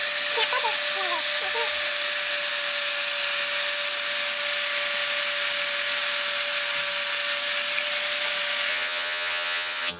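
Handheld power drill running steadily at one speed, its bit boring into the top of a metal scooter deck. It is slow going, and the pitch stays level throughout.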